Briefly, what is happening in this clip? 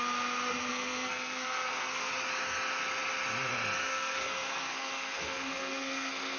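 Electric woodworking power tool.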